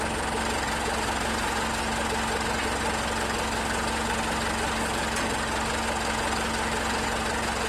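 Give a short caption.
Engine idling steadily with an even, unchanging drone and a strong low hum.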